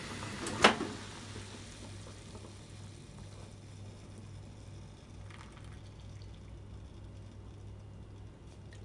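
Water at a full rolling boil in a small saucepan on a gas burner, hissing and bubbling. A single sharp knock about half a second in, then the boiling dies down to a faint simmer.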